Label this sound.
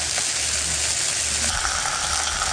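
frying meat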